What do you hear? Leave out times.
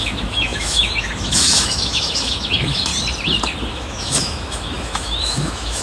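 Many songbirds singing and chirping together in woodland, over a steady low rumble.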